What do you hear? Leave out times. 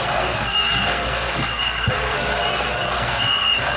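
Holife handheld cordless vacuum switched on.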